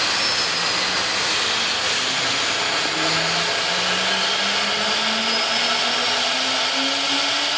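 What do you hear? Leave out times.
CNC router spindle cutting PVC foam board with an end mill: a loud, steady hiss and whine of cutting.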